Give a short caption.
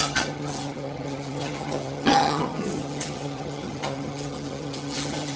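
Light kitchen clatter: a few soft knocks and clinks of things being handled on a worktop, over a steady low hum.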